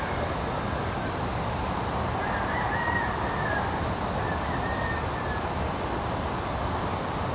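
Steady low rumble of a distant city at night, the far-off hum of traffic spread across the valley. A faint, wavering high tone comes and goes in a few short stretches around the middle.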